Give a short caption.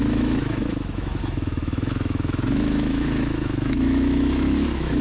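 Beta dirt bike engine running under way off-road, its revs rising and falling continually as the throttle is worked.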